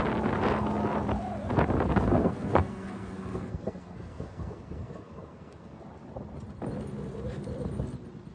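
Strong gusty wind buffeting the phone's microphone, heaviest in the first three seconds, then dropping to a lighter rush.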